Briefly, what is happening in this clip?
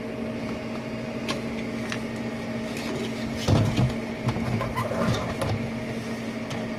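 Steady machine hum with a low steady tone, with small handling clicks as a steel tape measure is drawn out and held against a plastic 3D-printed statue.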